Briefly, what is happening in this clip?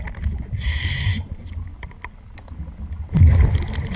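Scuba diver breathing on a regulator underwater: a hissing inhalation through the demand valve alternates with a low gurgling burst of exhaled bubbles, about seven breaths in all. Small metallic clicks in between come from a hand tool tightening the screws of a propeller-shaft zinc anode.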